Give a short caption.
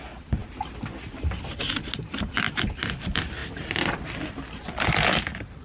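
A hand slapping and tapping the rind of a whole watermelon in a quick run of sharp taps.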